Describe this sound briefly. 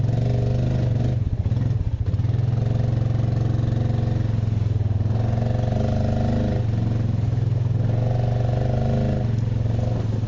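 Honda Rancher 420 ATV's single-cylinder four-stroke engine running steadily at low revs, with a higher hum that swells and fades several times.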